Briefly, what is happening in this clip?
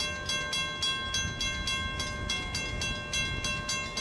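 Railroad crossing warning bell ringing in a rapid, steady, even rhythm, the sign that the crossing is activated for an approaching train.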